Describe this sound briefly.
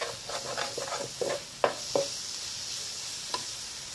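Fish, tomato and garlic sizzling steadily in a frying pan while a spoon stirs them, scraping and clicking against the pan many times.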